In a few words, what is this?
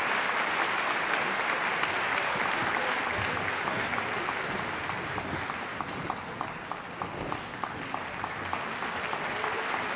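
audience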